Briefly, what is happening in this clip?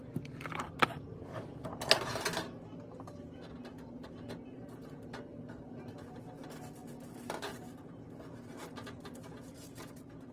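A metal spatula clicking, tapping and scraping as cookies are lifted off a tray into a plastic container lined with a paper napkin.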